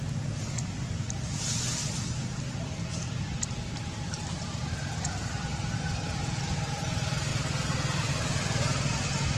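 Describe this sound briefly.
A steady low engine-like rumble, as of distant road traffic, with faint scattered ticks over it.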